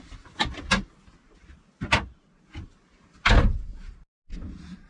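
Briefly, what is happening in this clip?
A few knocks and thumps.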